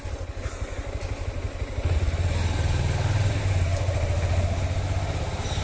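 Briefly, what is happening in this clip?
Small motorbike engine running while riding.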